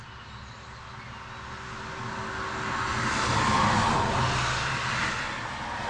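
A motor vehicle passing by: its engine and tyre noise grow louder to a peak about three and a half seconds in, then fade, and the sound cuts off abruptly at the end.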